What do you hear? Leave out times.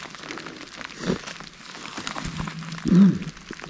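Irregular snaps, clicks and crackling of wooden poles, twigs and dry leaf litter being handled while a shelter frame is fitted and lashed together.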